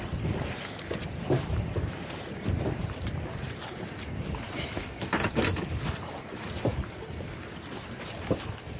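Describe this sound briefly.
Wind buffeting the microphone and water slapping against the hull of a small outboard boat on open water, in uneven gusts and knocks.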